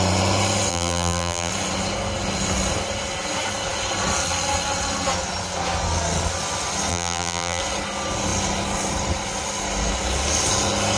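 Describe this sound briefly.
Heavy equipment's diesel engine running steadily under working load.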